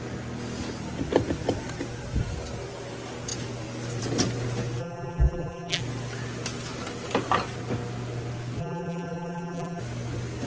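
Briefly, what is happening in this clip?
Steady low hum of a claw machine, broken by a few short clicks and knocks.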